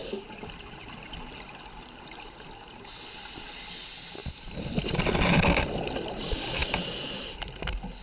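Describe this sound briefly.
Scuba diver breathing through a regulator, heard underwater: a few hissing breaths and swells of gurgling exhaled bubbles over a steady water wash.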